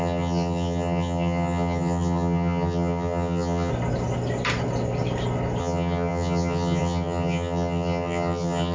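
Steady low electrical hum of running aquarium equipment, such as the tank's pump, with a brief high tick about halfway through.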